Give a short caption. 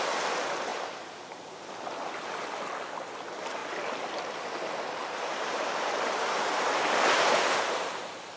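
Heavy storm surf crashing and washing, with a steady rush between big breakers.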